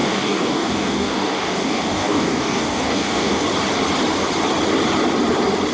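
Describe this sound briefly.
Jet engines running on an aircraft carrier's flight deck: a loud, steady roar with a thin high whine over it.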